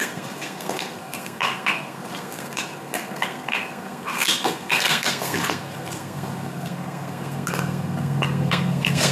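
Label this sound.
stacking cups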